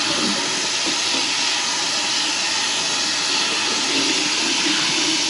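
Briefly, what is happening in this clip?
Running water rushing steadily with a hiss.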